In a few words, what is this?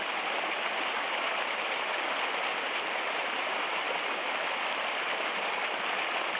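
stream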